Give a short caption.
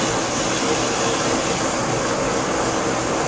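Metal lathe running with a large metal workpiece spinning in the chuck: a steady machine hum with a couple of steady tones under a hiss.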